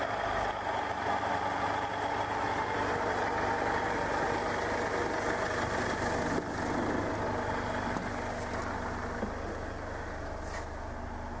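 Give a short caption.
Driveline noise of a 2010 Ford Ranger twin cab on the move at around 30 to 40 km/h, heard from inside the cab: a steady running noise with a held drone. It is a mixture of a noisy driveshaft centre bearing and the slip yoke rattling on its spline.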